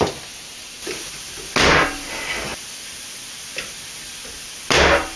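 Bostitch pneumatic nail gun firing twice, about three seconds apart, driving nails through a pine board into the nesting-box sides. Between the shots there are faint clicks of the boards being handled.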